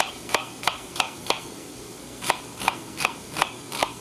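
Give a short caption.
Chef's knife dicing red onion on a plastic cutting board: sharp knocks of the blade striking the board. Two single strokes come first.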